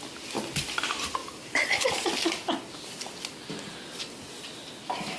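Two pit bulls play-fighting on a tile floor: scuffling with sharp clicks of claws and paws, and a brief burst of vocal sounds about two seconds in.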